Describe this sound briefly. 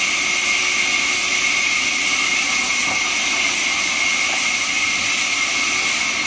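Large vertical band saw ripping a log into boards: a steady high-pitched hiss with a constant whine from the running blade.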